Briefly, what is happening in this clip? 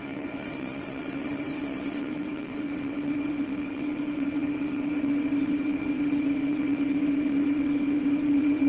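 Electric gear motors driving the stirrers of steam-jacketed mawa kettles, running with a steady hum and a faint high whine while the milk is stirred.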